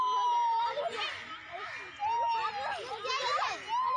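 A metal swing squeaking as it rocks: a steady high squeal under a second long, recurring about every two seconds, with children's voices and laughter between the squeals.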